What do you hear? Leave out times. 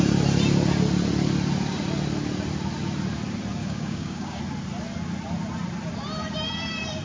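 A motor vehicle passing on the road.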